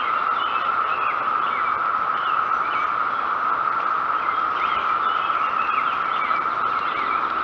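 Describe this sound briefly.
Steady, unbroken drone of a chorus of 17-year periodical cicadas, with frequent short bird chirps over it.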